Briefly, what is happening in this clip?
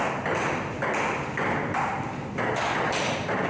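Table tennis rally.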